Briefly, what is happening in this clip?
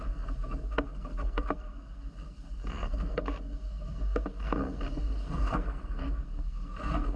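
Nacra 17 racing catamaran hulls slicing through choppy water at speed: continuous rushing and splashing of water, with constant spray and slaps, over a deep steady rumble.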